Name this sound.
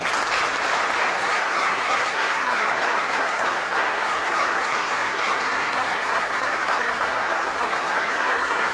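crowd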